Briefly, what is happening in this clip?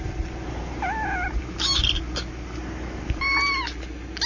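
Kittens meowing: about five short high-pitched meows, each rising and falling.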